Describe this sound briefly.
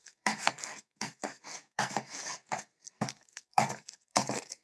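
A spoon mixing mashed potato and raw egg in a plastic container.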